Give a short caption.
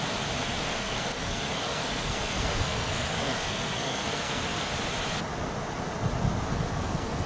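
Water pouring over a weir into a river pool, making a steady rushing.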